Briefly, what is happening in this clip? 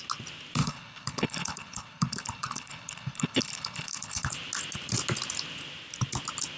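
Typing on a computer keyboard.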